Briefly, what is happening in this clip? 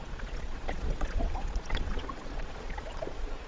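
Small lake waves splashing and lapping in irregular clusters, with gusts of wind rumbling on the microphone.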